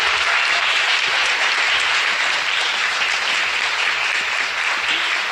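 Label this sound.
applause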